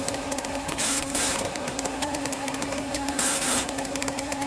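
Steady electrical hum made of several constant low tones, under hiss, with faint irregular crackling clicks.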